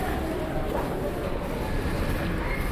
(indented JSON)
{
  "title": "Birobidzhan, Jewish Autonomous Region, Russia - Market at closing time - Soundwalk",
  "date": "2015-10-31 17:02:00",
  "description": "Crossing the market, mostly under the roof. Babushkas, kids, footsteps, foil, cardboard. Binaural recording (Tascam DR-07+ OKM Klassik II).",
  "latitude": "48.79",
  "longitude": "132.93",
  "altitude": "84",
  "timezone": "Asia/Vladivostok"
}